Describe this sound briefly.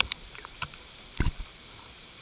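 Scuba diver breathing through a regulator underwater.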